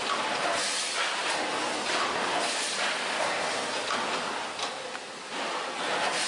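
Vertical form-fill-seal packaging machines running: a steady hiss of machinery with many short, sharp bursts at uneven spacing as the machines cycle.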